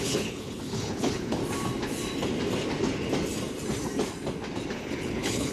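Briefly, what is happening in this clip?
Intercity passenger coaches rolling past behind a departing electric locomotive, wheels clattering over the rail joints.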